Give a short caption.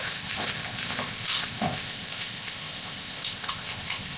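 Shredded cabbage sizzling in oil in a frying pan, with a wooden spatula clicking and scraping against the pan as it is stirred.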